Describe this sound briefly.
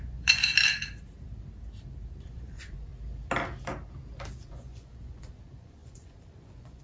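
Irregular small clicks, taps and clinks of hard objects being handled.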